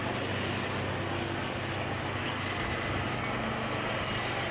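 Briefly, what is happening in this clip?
Steady outdoor background noise with a low, even hum underneath and a few faint, short high chirps.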